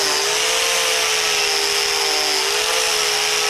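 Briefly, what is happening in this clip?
Angle grinder with a wire cup brush running steadily and scrubbing rust and old paint off a rusty metal finial: a high motor whine whose pitch wavers as the brush is worked over the piece, under a loud hissing scratch of the wires.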